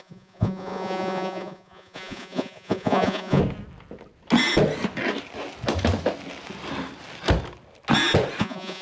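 Finishing nails being driven into quarter-round trim: a series of separate sharp knocks, the loudest a little before halfway and again past two-thirds through. A short rushing noise comes first.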